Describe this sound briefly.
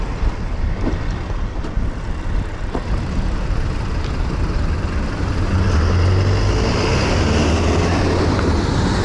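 Wind rumbling on a bicycle-mounted GoPro's foam-covered microphone while riding, with road noise and passing traffic.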